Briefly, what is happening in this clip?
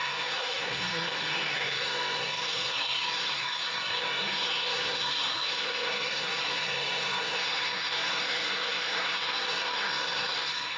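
Handheld angle grinder with a cutting disc running and cutting through PVC drain pipe, a continuous high whine.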